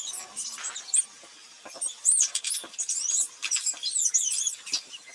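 A ladle scraping and clicking against a metal pan of simmering fish stew, with many high chirps and squeaks throughout.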